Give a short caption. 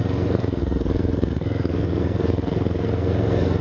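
Motorcycle engine running under way, heard from on the bike.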